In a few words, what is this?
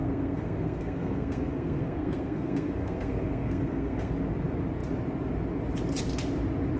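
foil balloon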